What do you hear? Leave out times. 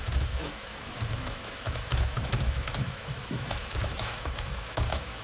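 Typing on a computer keyboard: irregular keystrokes, some in short quick runs, with pauses between.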